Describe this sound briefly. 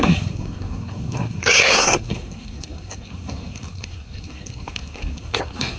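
Puppies lapping milk from a bowl, a run of small wet clicks.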